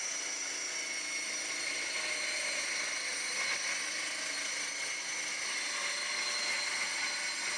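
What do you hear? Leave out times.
Portable 5-inch circular saw ripping wood with the grain.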